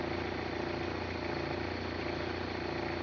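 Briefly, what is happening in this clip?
A motor vehicle engine running steadily at an even, low speed, a constant hum that neither revs up nor dies away.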